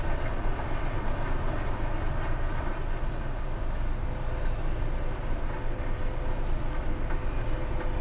Steinbruch Steeden, Deutschland - lime stone quarry ambience
lime stone quarry ambience
(Sony PCM D50, Primo EM272)